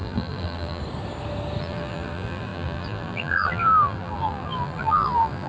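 Australian magpie calling: a short run of warbling, fluting notes that slide up and down. It starts about three seconds in and lasts about three seconds.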